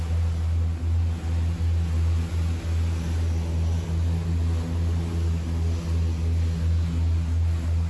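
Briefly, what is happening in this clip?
Passenger ferry's engines droning inside the cabin.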